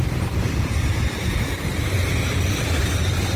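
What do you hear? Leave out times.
A steady low engine rumble with a faint hiss above it, mixed with wind buffeting the microphone.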